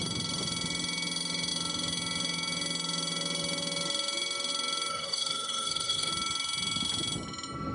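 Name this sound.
alarm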